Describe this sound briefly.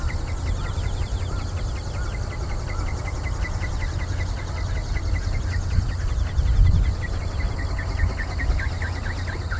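The ornithopter's flapping drive buzzing in flight: a rapid pulsing whose pitch slowly sinks and rises again, over wind rumbling on the microphone and a faint steady high whine.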